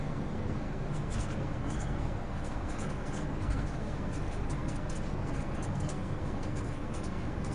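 Marker pen writing on paper: faint, quick, irregular strokes as letters are written out, over a steady low room hum.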